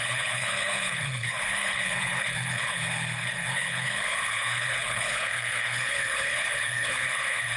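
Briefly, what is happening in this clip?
Autocross race car's engine running hard, loud and close, its revs repeatedly rising and falling as it accelerates and lifts off.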